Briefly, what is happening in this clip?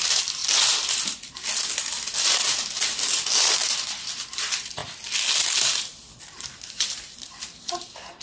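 Clear plastic protective film crinkling and rustling as it is laid back over a diamond painting canvas and smoothed flat by hand. It comes in irregular bursts.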